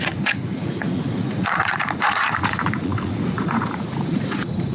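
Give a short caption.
Insects chirping steadily in the woods.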